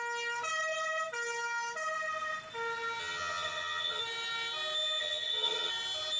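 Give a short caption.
German two-tone emergency-vehicle sirens (Martinshorn) on a fire engine and a THW rescue truck pulling up, sounding a steady high-low alternation.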